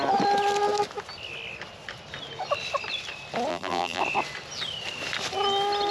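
A flock of laying hens clucking and calling, with a long drawn-out hen call at the start and another near the end, and shorter calls in between.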